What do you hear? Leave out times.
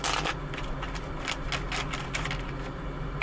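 A deck of tarot cards being shuffled by hand: a steady run of light card clicks and flicks.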